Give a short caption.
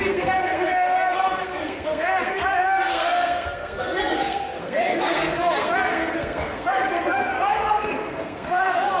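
Shouting from people at ringside: one raised voice after another yelling short, high-pitched calls with hardly a break.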